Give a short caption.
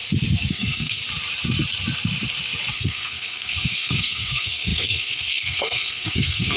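Pork pieces sizzling in oil in a nonstick frying pan, with frequent scrapes and knocks of a spatula stirring them against the pan.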